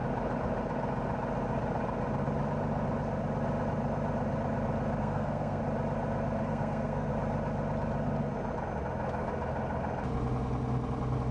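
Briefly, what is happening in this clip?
Slingsby Firefly trainer's piston engine and propeller droning steadily, heard from inside the cockpit.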